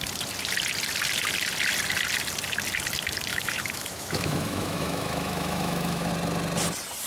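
Water poured from a plastic jug, splashing and spattering onto the glass of solar panels. About four seconds in it gives way to a steadier, pitched running sound that cuts off shortly before the end.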